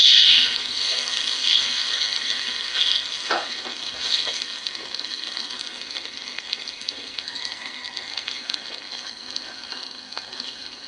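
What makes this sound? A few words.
frying batter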